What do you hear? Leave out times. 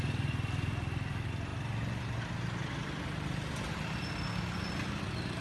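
Street traffic.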